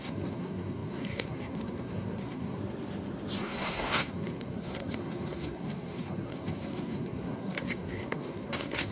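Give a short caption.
Small knife cutting and scraping a strip of dried ental (lontar palm leaf): brief crisp cuts at irregular intervals.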